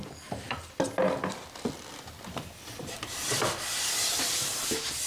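A wooden board handled and set into a wooden bench vise: several sharp wooden knocks in the first second or so, then a soft, steady rubbing hiss as hands slide along the board's edge.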